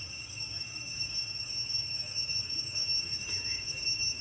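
Insects droning outdoors: a steady, high-pitched, unbroken buzzing.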